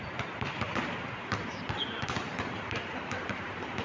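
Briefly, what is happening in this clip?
Basketball bouncing on a hard outdoor court.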